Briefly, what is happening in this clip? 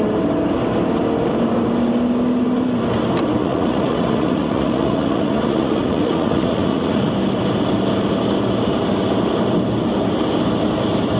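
Cabin noise of a BMW 130i driving fast: the 3.0-litre straight-six engine pulling under load, with steady road and wind noise.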